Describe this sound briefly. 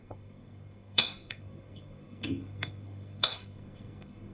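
A metal spoon clinking against a plate and a baking dish as food is served: about a dozen short, sharp clinks at irregular intervals.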